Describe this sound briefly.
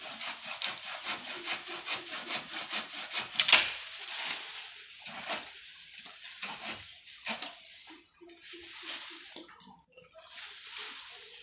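Hand saw cutting through the woody branches of an orange jasmine (kamini) bush, with fast back-and-forth strokes.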